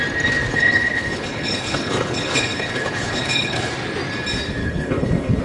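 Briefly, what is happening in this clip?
Small-gauge ridable train rolling past, its steel wheels squealing steadily on the rails in a high, slightly wavering squeal.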